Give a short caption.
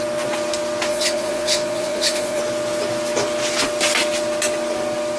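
Scattered light clicks and rustles of hands handling wreath-making craft materials.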